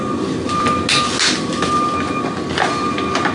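A few light plastic clicks and taps as a toddler's plastic plate is handled and set onto a plastic high-chair tray, over a faint steady room hum.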